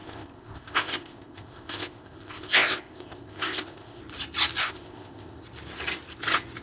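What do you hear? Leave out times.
Ears of fresh corn being husked by hand: green husks ripped off the cobs in short, irregular tearing and rustling strokes, over a faint steady hum.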